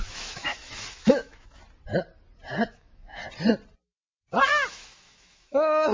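A series of short pitched vocal calls, each bending up and down in pitch, about one a second. They break off in a sudden silence of half a second, and one more call follows.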